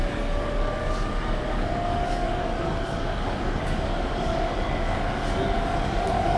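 Hankyu 8300 series electric train running, heard inside the passenger car: a steady rumble of running noise with a motor whine slowly rising in pitch as the train gathers speed.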